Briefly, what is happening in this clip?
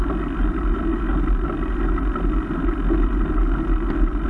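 Steady low wind and road noise picked up by a bike-mounted action camera as a mountain bike climbs a paved road.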